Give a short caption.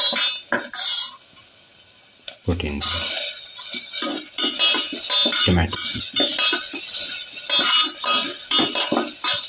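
Spatula scraping and clicking against a steel pan as garlic cloves and sliced onions are stirred while frying in oil, over a light sizzle.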